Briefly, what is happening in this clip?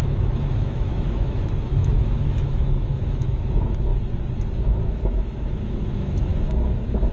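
Car driven at speed on a street circuit: engine and road noise as a steady low rumble.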